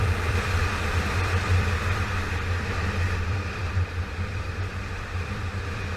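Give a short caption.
Yamaha FZ6R's inline-four engine running at a steady cruise, heard from on the motorcycle with wind and road noise.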